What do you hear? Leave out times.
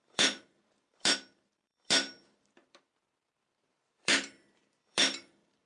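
Hammer blows on a handled top fuller driving into a red-hot steel bar on an anvil, forming sloped shoulders. About fourteen sharp ringing strikes come in short runs of up to four, with pauses between the runs.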